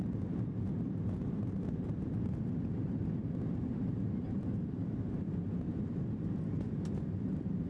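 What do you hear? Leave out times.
Boeing 737 jet engines at takeoff thrust, heard from inside the passenger cabin as a loud, steady, deep rumble through the takeoff run and lift-off.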